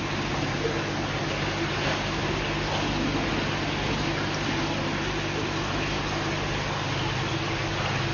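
Steady rushing water with a constant low mechanical hum underneath, as from the pump and water circulation of a koi holding vat.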